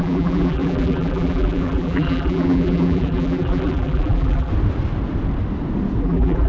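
Wind rushing over a GoPro's microphone in paraglider flight: a steady, deep rushing noise.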